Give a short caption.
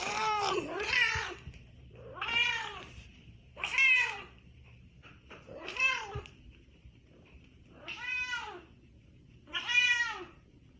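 Domestic cat meowing over and over.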